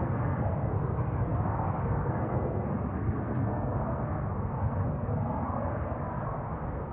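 Military helicopter running overhead: a steady, loud rumble of rotor and turbine noise that eases slightly over the last few seconds.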